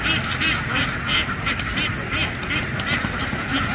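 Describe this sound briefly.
A large flock of domestic ducks quacking continuously, many calls overlapping.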